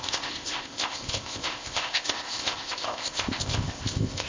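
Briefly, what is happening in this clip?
Rapid rasping strokes of a metal fish scaler scraping the scales off a large fish on a steel plate.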